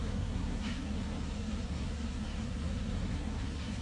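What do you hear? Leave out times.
Forklift engine idling steadily.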